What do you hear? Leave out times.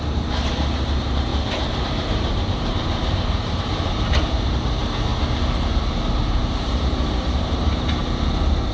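Caterpillar 320 crawler excavator's diesel engine running steadily under work, with scattered sharp knocks.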